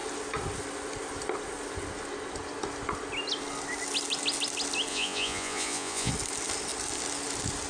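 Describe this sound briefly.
Chopped onion sizzling in hot ghee in a pot.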